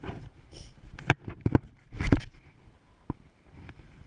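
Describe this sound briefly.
Irregular knocks and rustling from close handling, as clothing and a phone are fumbled out of a pocket.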